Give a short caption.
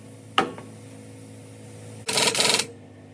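Two sharp clicks and a short burst of gas hiss.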